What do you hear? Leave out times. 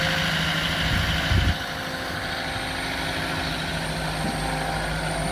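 A Komatsu PC170LC-11 hydraulic excavator's four-cylinder diesel engine running under working load, with steady tones from the machine that step up and down as the boom and arm are worked. A few sharp knocks come through.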